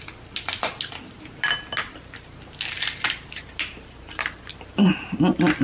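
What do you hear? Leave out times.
King crab leg shells crackling and clicking as they are broken apart by hand, with a thin pick scraping the meat out.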